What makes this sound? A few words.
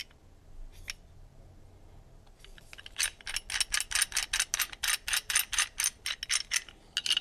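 adjustable wrench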